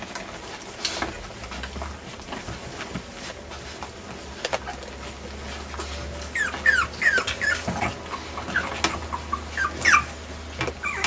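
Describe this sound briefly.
French bulldog puppies, about three weeks old, whimpering.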